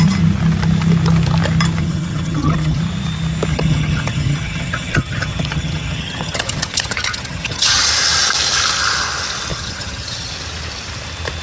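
A fork clinks against a ceramic bowl as eggs are beaten. About seven and a half seconds in, beaten egg hits hot oil in a wok and sizzles, fading gradually.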